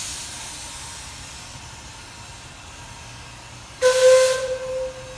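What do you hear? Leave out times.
Shay geared steam locomotive SL-31 hissing steam.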